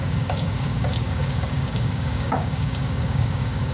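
A few light clicks and taps, with one sharper tick about two and a half seconds in, over a steady low hum.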